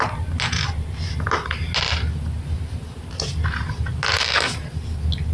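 Plastic Lego pieces clicking and clattering as they are handled: a scattering of sharp separate clicks, with a longer rattle about four seconds in.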